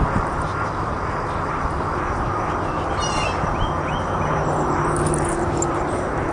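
Footsteps of sneakers walking on asphalt, heard through steady rustling noise on the phone's microphone, with a short high chirp a little over three seconds in.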